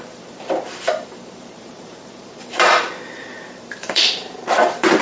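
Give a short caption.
A handful of short, sharp taps and knocks of a pen and paper being handled against a cardboard cereal box while a measurement is marked.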